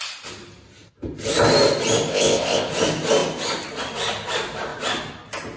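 Wooden furniture parts rubbing and scraping against each other in a quick run of repeated strokes, about three or four a second. It starts about one and a half seconds in and eases off near the end.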